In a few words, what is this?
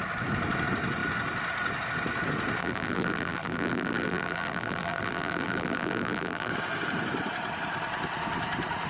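tractor engine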